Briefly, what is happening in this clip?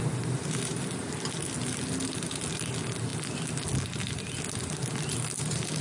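Tofu cubes frying in shallow oil in a pan, sizzling with a dense crackle of spatters.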